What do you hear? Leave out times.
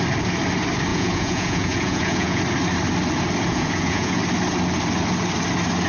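Kubota DC-93 combine harvester's diesel engine running steadily under load as the machine cuts and threshes rice, a constant loud mechanical drone with a steady hum.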